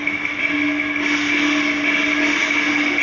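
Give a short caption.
Cantonese opera accompaniment holding one long, steady note.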